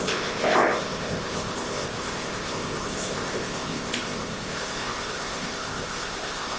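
Steady background noise with a low engine-like hum, as of a motor idling. About four and a half seconds in, the hum gives way to a deeper rumble.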